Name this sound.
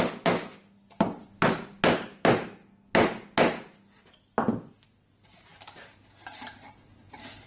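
wooden mallet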